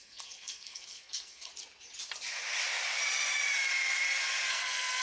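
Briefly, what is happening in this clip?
A screwdriver prying and tapping at the metal grease cap on the hub of a rear brake drum: a run of small scrapes and clicks.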